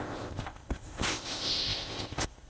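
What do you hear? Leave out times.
Kinetic sand squeezed and pressed by hand around a microphone buried in it: soft grainy crunching with a few sharp clicks.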